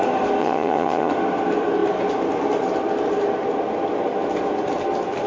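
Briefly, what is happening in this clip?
LGB G-scale model train running past: a steady hum of the locomotive and its rolling tank wagons on the track.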